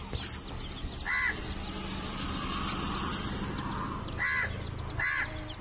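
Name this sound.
bird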